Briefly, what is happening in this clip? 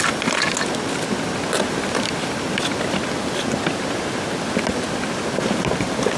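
Scattered small clicks and light knocks as kayak stabilizer parts, a connecting tube and its fittings, are picked up and handled.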